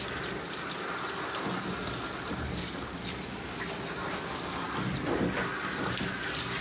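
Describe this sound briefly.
Pistol-grip bath sprayer on a coiled hose spraying water steadily onto a wet dog's coat in a grooming tub: a continuous hiss of running water.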